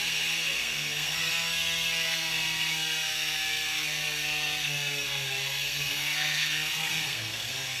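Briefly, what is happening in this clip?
Handheld power tool cutting into a wooden timber beam. Its motor pitch rises and falls several times as it works.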